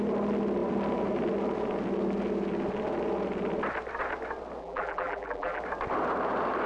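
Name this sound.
wildfire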